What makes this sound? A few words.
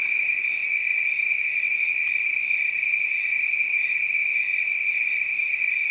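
crickets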